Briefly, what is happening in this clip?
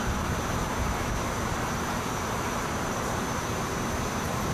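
Limpkin giving loud wailing calls.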